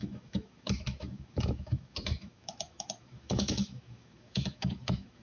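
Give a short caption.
Typing on a computer keyboard.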